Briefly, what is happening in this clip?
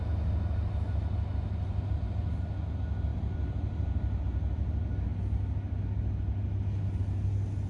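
Departing freight train: the diesel locomotive's engine hum fades as it pulls away, leaving the steady rumble of loaded sleeper wagons and Network Rail ballast hoppers rolling past.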